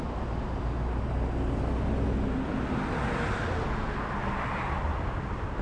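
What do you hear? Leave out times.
Car driving through city traffic: a steady low road and engine rumble.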